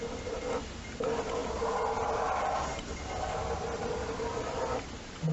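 Felt-tip ink pen scratching and rubbing on paper as a patch is filled in solid black. Near the end a phone sounds a notification in a few short buzzes.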